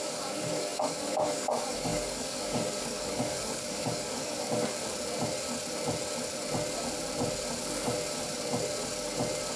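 Hoover VisionDynamic front-loading washing machine tumbling its load in water on a rinse: a steady motor hum with soft repeated swishes as the drum turns. Three sharp knocks come close together about a second in.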